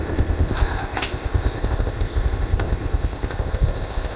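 Motorcycle engine running steadily at low revs, its exhaust pulses heard as an even, rapid thudding.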